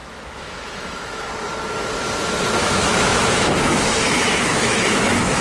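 ScotRail Class 385 electric multiple unit approaching and passing at speed: the rush of wheels and air builds steadily for about three seconds, then holds loud as the train runs by. A thin steady whine is heard during the approach.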